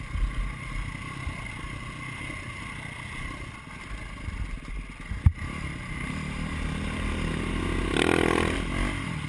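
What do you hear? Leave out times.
Dirt bike engine running as the motorcycle is ridden over a bumpy forest trail.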